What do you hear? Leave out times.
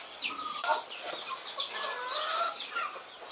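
Chickens clucking in repeated short calls, with small birds chirping in the background.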